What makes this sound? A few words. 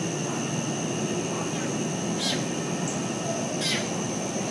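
bird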